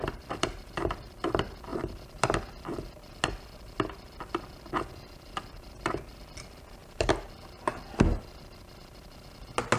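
Irregular light clicks and taps, about two a second, from a motorcycle throttle body being handled in a plastic tub while its idle adjustment screw is unthreaded by hand. A duller knock comes a little before the end.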